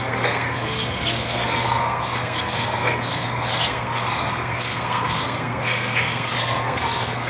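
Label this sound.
bird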